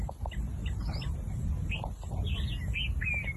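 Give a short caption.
Small birds chirping: many short, separate high calls scattered throughout, over a steady low rumble.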